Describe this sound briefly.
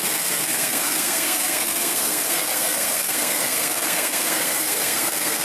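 Garden hose spraying a steady stream of water onto a vinyl projection screen.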